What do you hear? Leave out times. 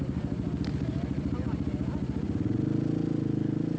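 Racing quad (ATV) engine running steadily on an ice track.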